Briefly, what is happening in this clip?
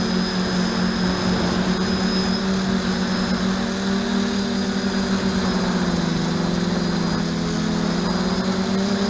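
RC aircraft's motor and propeller running steadily, heard through its onboard camera's microphone.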